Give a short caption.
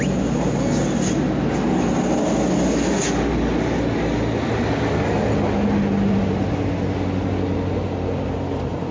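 Road traffic passing: a continuous rumble of vehicle engines and tyres that swells and fades as vehicles go by.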